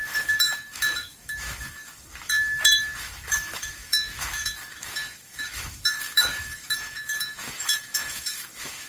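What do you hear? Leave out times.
Horses grazing at close range: many small crunches and clicks of grass being cropped and hooves on turf.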